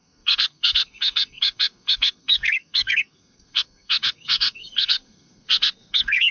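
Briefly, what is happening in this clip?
Sooty-headed bulbul (kutilang) calls played as a bird-lure recording to draw in wild bulbuls: dense, rapid chirping notes.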